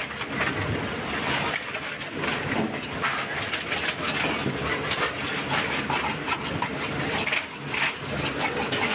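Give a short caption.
An engine running steadily, with short clattering knocks throughout.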